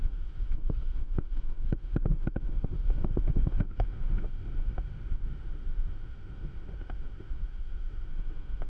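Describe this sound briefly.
A bicycle rolling along a paved road, its frame and fittings rattling and clicking over the road surface, under a low rumble of wind buffeting the microphone.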